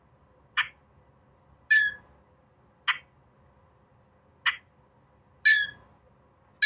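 Common grackle calling: short, sharp 'chack' notes mixed with three louder, harsher squeaky calls, about seven calls in all, spaced a second or more apart.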